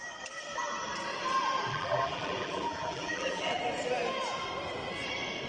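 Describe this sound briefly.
Greco-Roman wrestling bout in a large sports hall: voices shouting over the mat throughout, with scattered thuds and knocks.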